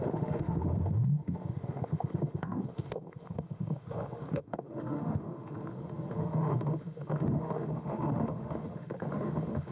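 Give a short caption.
River current swirling through a deep pothole in the rock, heard from a camera pushed underwater into the hole: a muffled churning rumble with frequent sharp clicks and knocks.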